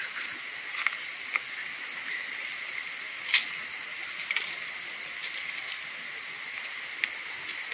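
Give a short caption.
Steady rushing of a stream, with scattered sharp clicks and knocks over it.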